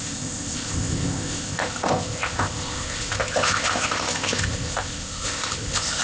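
Water being scooped from a plastic bucket and splashed over a motorcycle: a scattered run of short splashes and knocks over a low background hum, the sharpest two about one and a half seconds in.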